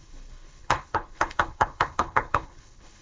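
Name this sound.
knocking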